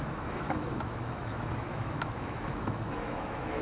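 Steady low outdoor background rumble with a few faint light clicks, and a brief louder rustle near the end.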